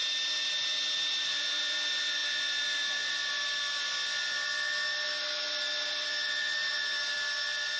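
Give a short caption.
The two spindles of a twin-head CNC router run at high speed, cutting grooves into a board. The sound is a steady high whine made of several held tones.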